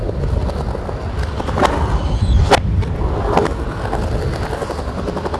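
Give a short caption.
Skateboard wheels rolling on concrete.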